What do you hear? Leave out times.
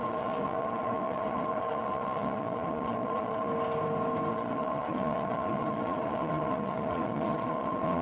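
Four-bolt screw oil expeller running, driven by its electric motor: a steady mechanical drone with several held tones over a grinding noise.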